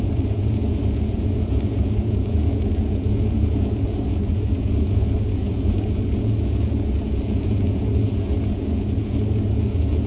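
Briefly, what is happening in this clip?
Steady wind rumble on a moving action camera's microphone, with the tyre and road noise of a bicycle being ridden.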